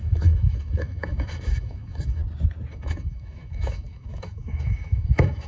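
Hands handling the plastic dust cap at the back of a headlight housing: light rubbing and small scattered clicks, with one sharp click about five and a half seconds in.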